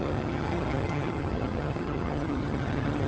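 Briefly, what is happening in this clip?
Heavy military amphibious vehicle's engine running.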